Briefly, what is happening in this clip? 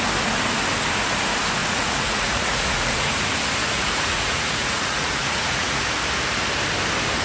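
Waterfall cascading down a rock face into a pool: a steady rushing hiss.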